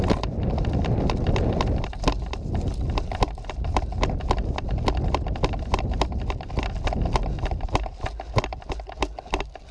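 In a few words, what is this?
footsteps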